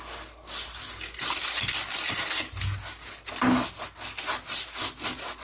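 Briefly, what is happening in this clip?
Baking paper lining a baking tray rustling and crinkling as it is handled.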